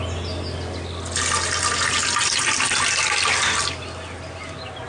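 Water poured into an aluminium pressure cooker onto dry red lentils, splashing for about two and a half seconds from just over a second in, then stopping suddenly.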